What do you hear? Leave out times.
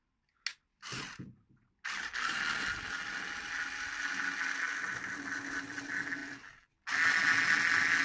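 Handheld cordless electric screwdriver running in a series of bursts.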